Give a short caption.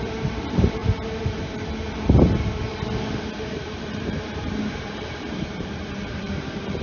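Trains moving along the tracks beside the platform.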